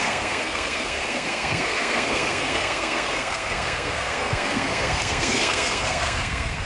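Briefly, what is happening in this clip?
Steady rushing of moving water, an even hiss with no distinct events.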